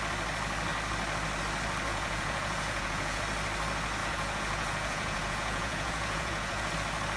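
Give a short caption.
Steady, unchanging drone of an engine-driven pump unit running, with a low hum and an even hiss on top, as it feeds a high-pressure water jet washing substation insulators.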